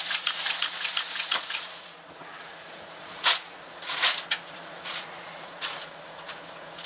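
Dry feed pouring from an overhead feed hopper's chute into a plastic bin, a dense rattling hiss that stops about one and a half seconds in. After that come scattered clicks and rustles as the feed in the bin is handled and scooped, over a steady low machine hum.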